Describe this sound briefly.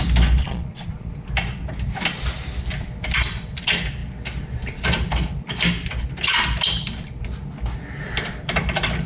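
Irregular small metallic clicks and taps of nuts and bolts being handled and threaded on by hand while reassembling a GAST PCA-10 compressor head.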